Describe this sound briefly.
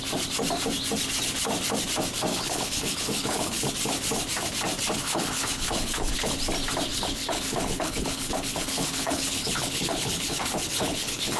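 A strip of fine-grit sanding belt pulled back and forth by hand around an antler knife handle: a long run of quick rubbing strokes, with a couple of brief pauses. This is the fine-grit smoothing stage of the handle.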